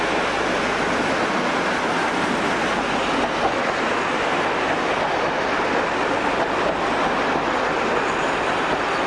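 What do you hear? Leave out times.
Class 37 diesel-hauled passenger train rolling along a station platform: a steady, even rushing noise of the coaches going by.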